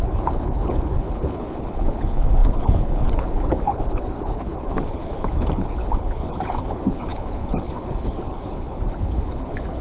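Choppy sea water lapping and sloshing against a sit-on-top kayak's hull, with wind on the microphone and scattered small clicks and knocks from handling the tackle.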